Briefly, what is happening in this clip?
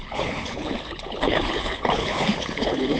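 Shallow water splashing and sloshing in irregular bursts, with scattered small clicks.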